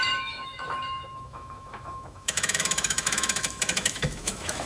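Ringing tones fading away after a crash, then about two and a half seconds in a clock mechanism whirring with a rapid, even run of ratchet-like clicks, the knocked clock being jolted back into working.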